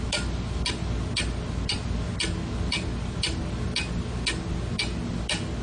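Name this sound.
clock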